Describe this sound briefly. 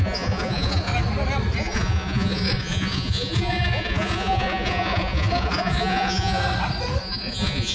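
A basketball being dribbled and bouncing on a hardwood gym floor during play, the thuds ringing in the large hall, with players' voices calling out around it.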